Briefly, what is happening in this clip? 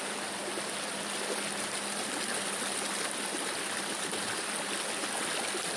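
Steady rushing of flowing water, like a stream, as an even, unbroken hiss.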